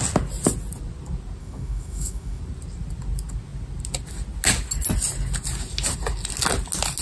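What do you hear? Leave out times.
Plastic shrink wrap being torn and peeled off a smartphone box, crinkling in bursts, with a few sharp clicks.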